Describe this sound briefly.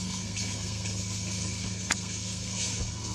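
A steady low engine hum under a light hiss.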